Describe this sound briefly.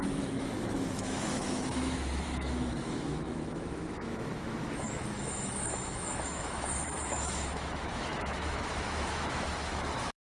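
Busy city street traffic: engines of passing trucks, buses and cars with a steady low rumble.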